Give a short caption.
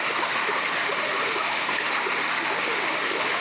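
Small natural waterfall: water cascading and splashing without a break. The sound is a steady, even splash with fine trickling and little deep rumble.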